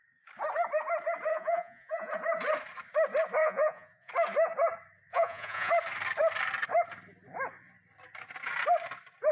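German Shepherd barking in rapid runs of short barks, starting about half a second in.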